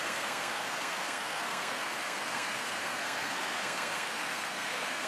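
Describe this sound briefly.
Big river whitewater rapid running loud and steady: a constant, even rush of crashing water.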